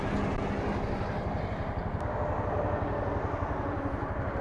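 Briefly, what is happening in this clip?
Honda Rubicon ATV's single-cylinder four-stroke engine running steadily as the quad is ridden, with tyre and wind noise.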